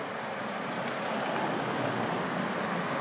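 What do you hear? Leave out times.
A vehicle passing close by.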